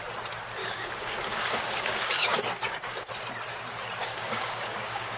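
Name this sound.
animal call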